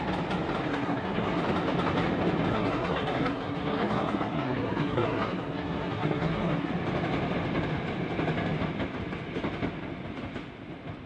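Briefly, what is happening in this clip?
A steam locomotive hauling a train approaches and passes.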